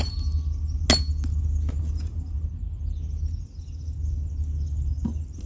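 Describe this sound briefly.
Bushcraft knife, a Nieto Nessmuk, striking wood.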